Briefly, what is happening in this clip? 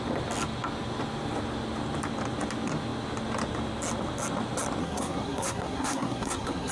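Hand ratchet clicking in quick runs as a bolt is turned in by hand.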